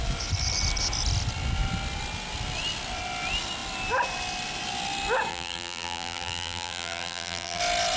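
Electric motor and propeller of a balsa 3D aerobatic model airplane in flight, a faint whine rising and falling in pitch with the throttle. A dog barks twice, short and sharp, about halfway through.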